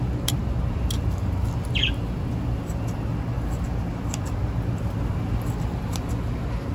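Kitchen scissors snipping through grilled pork belly with metal tongs, a scatter of sharp clicks from the blades and tongs over a steady low rumble, with one brief high squeak about one and a half seconds in.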